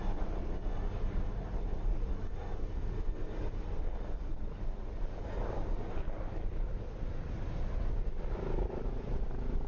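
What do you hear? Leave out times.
Helicopter in display flight: steady rotor and turbine noise.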